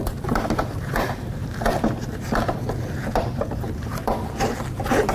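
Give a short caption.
Hand Phillips screwdriver driving screws through a metal mounting bracket into the sheet-metal top of a window air conditioner.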